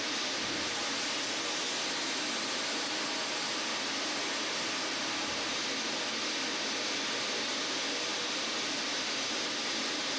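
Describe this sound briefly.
Steady loud rush of a Boeing 747-400's air-driven hydraulic pumps running hard on ground pneumatic air to swing the landing gear.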